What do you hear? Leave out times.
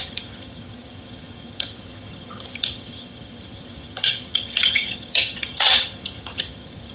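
Clear tape being pulled off, torn and pressed onto cardstock.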